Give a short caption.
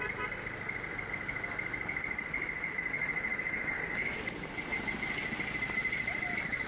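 Motor vehicle engine running steadily.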